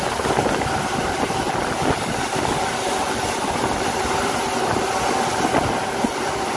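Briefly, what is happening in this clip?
Steady drone of a ship's engine and deck machinery, with wind blowing on the microphone.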